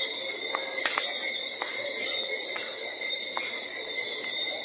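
Steady, high-pitched insect drone, like crickets, with a few faint scattered ticks.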